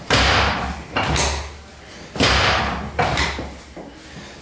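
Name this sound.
chiropractic table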